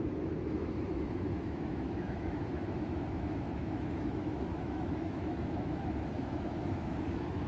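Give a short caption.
Steady rushing of brown floodwater flowing across a road and spilling over a bank, an even roar with no breaks.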